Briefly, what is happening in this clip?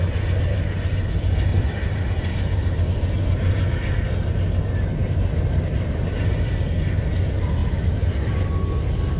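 Freight train rolling across a long steel girder bridge at a distance: a steady, low rumble.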